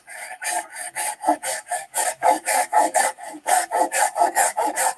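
Handsaw sawing through a plastic drain pipe in fast, even back-and-forth strokes, about six a second.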